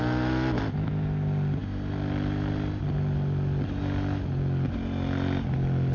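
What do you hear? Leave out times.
KTM Duke 790's parallel-twin engine through a Leo Vince exhaust, ridden hard: several pulls rising in pitch, each broken by a brief cut at the gear change, with the pitch falling away between them as it slows down.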